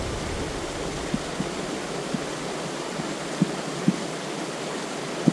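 Steady outdoor background hiss with about half a dozen faint, short taps scattered through it.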